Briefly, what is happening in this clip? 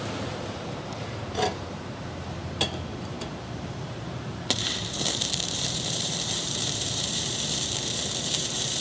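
Mini MIG welder's arc crackling and hissing steadily as it lays a bead on thin steel box section.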